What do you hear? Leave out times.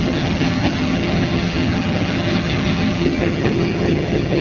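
TasRail diesel freight locomotives sounding their horn for a level crossing.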